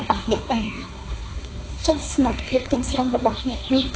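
A woman speaking in Khmer, reading aloud in short phrases with a pause of about a second in the middle, over a steady low hum.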